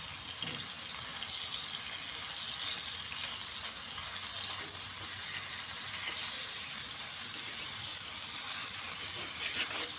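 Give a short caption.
Chicken pieces sizzling in hot oil on a flat griddle, a steady hiss.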